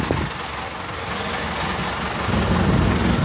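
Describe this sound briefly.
Wind buffeting the microphone in uneven gusts of low rumble, over the steady noise of vehicles running nearby.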